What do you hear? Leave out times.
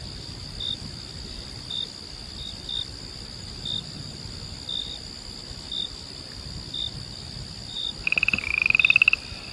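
Night chorus of crickets.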